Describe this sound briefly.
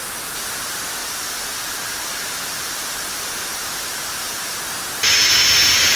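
Jet engine running on a test stand, a steady rushing noise.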